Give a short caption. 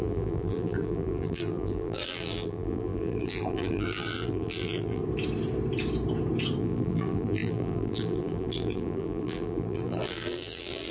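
Steel spoon clicking and scraping against a stainless steel plate as rice and curry are mixed and scooped, with wet mouth sounds of chewing.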